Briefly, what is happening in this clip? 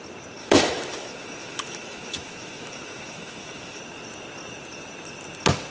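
Firewood being split by hand with short, sharp chopping strikes, eight in all.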